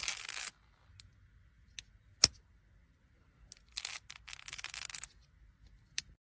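A metal pen handled in the fingers: small clicks and short sliding scrapes as its smooth metal sleeve is worked to show a studded barrel, with one sharp click about two and a half seconds in. Near the end a steady machine hum starts.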